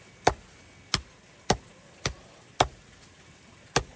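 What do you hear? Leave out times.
Hatchet chopping dry straw on a wooden stump, cutting it into short lengths.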